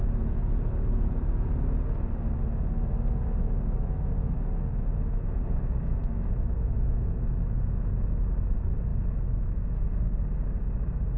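Loud, steady low rumble: a dense noise with most of its weight in the bass and no beat.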